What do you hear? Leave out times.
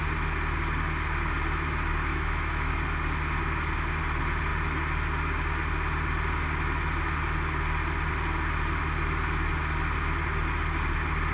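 Light single-engine propeller plane's piston engine and propeller droning steadily in flight, heard from inside the cockpit.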